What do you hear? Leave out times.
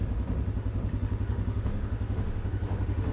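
Suzuki KingQuad 750 ATV's single-cylinder engine idling steadily, with an even, rapid throb.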